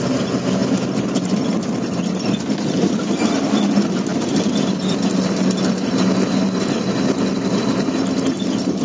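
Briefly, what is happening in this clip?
Truck engine and road noise heard from inside the cab, a steady drone while driving.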